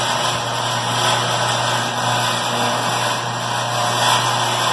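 Steady low hum of a Hi-Fold bi-fold door's drive running as the steel door frame lowers.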